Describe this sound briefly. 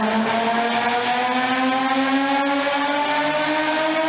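Exhaust note of a Nissan 350Z's built, naturally aspirated 3.5-litre V6 with big cams, pulling steadily up through the revs under load, its pitch rising smoothly without a break.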